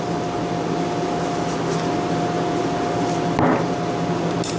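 A steady hum with a faint hiss underneath, with light clicks of small brass pressure-washer pump parts being handled: one about three and a half seconds in and two close together near the end.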